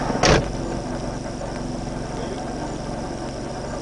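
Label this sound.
car door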